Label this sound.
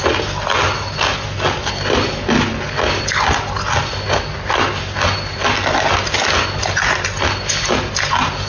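ice chewing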